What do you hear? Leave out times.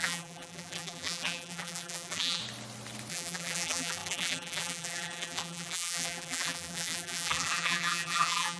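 Kitchen food-prep sounds on a wooden cutting board: clicks and taps of chopsticks and utensils, and a knife slicing through a seaweed-wrapped kimbap roll in a few short scraping strokes, over a steady low hum.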